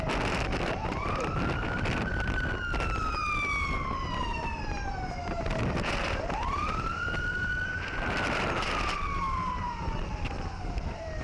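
Police siren wailing: each cycle rises quickly and then falls slowly over about five seconds, repeating twice with another rise starting near the end, over a steady low road rumble.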